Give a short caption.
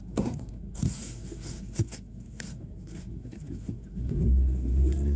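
Audi A4 1.8-litre turbocharged four-cylinder engine heard from inside the cabin, running with a steady low drone amid scattered sharp clicks and knocks.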